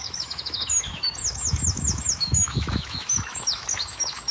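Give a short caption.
A songbird singing several fast phrases of repeated high, down-curving notes over the faint trickle of a shallow stream.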